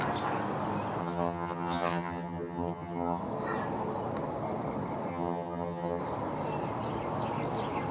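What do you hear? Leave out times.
Outdoor woodland ambience: small birds giving short scattered chirps over a steady background hiss, with a constant thin high-pitched tone.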